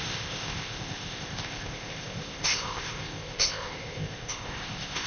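Minced beef with tomatoes and green chillies sizzling steadily in a kadhai. In the second half a metal spatula stirs the mix, scraping and knocking against the pan a few times.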